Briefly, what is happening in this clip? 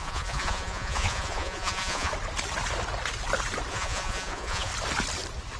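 A person wading upstream through a shallow creek: water splashing and sloshing with each step, with wind noise on the microphone.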